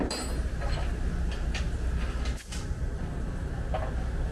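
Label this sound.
hum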